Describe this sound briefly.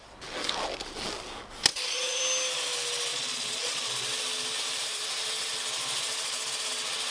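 A few knocks and clatters of flap discs being handled at a metal drawer cabinet.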